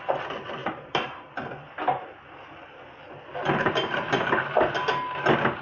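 Wire whisk clinking and scraping against a stainless-steel saucepan as coconut milk is stirred, in quick irregular strokes, with a lull of about a second and a half near the middle.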